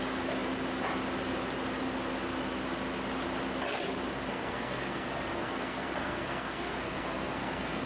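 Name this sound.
noodle strainer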